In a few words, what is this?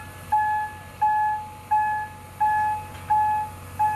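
warning beeper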